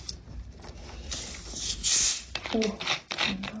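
Soft voice sounds and small handling noises at a table, with one short, loud hiss about halfway through.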